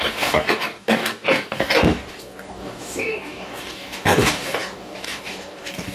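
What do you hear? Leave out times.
Cardboard shipping boxes and mailer packages being handled and set down.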